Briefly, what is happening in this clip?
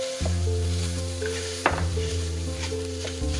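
Egg, green onion and rice stir-frying in a nonstick pan: a wooden spatula scraping and knocking against the pan over a sizzle.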